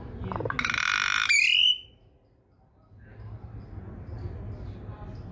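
Common hill myna giving one loud, harsh call about a second long, ending in a short rising whistle.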